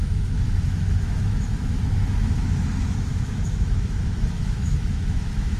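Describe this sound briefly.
Street traffic going by.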